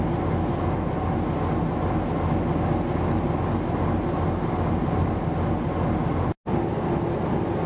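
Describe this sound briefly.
Ship's engine and machinery droning steadily, a dense low hum with several steady tones.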